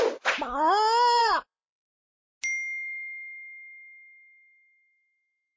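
Logo sting: a rooster crow, two short notes and then a longer note that rises and falls, followed about a second later by a single bright ding that rings out and fades over about two seconds.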